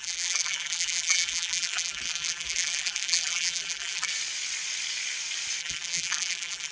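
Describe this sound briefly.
Shredded vegetables in sauce sizzling steadily in a hot nonstick frying pan while a plastic spatula stirs and tosses them.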